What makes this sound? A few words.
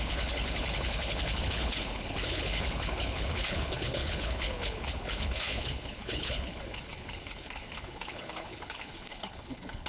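radial engine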